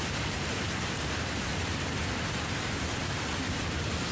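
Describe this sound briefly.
Heavy rain in a thunderstorm, a steady hiss with a low rumble underneath, as a double-stack container freight train rolls past.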